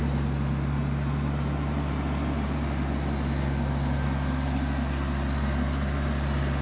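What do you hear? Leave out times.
TYM T474 compact tractor's diesel engine running steadily and loudly at working speed while its loader grapple carries a cedar log.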